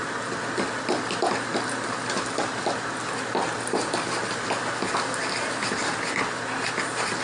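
A fork stirring flour and cold water into a stiff bread-dough preferment in a small clear container: irregular clicks and taps of the fork against the container, several a second, over a faint steady hum.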